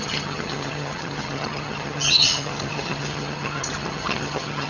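A person eating spicy meatballs and sambal-soaked rice by hand: chewing and wet mouth and finger sounds, with small scattered clicks and one short, louder, squelchy sound about two seconds in, over a steady low hum.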